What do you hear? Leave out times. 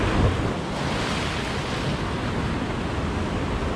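Ocean surf breaking and washing over shoreline rocks in a steady rush, with wind buffeting the microphone.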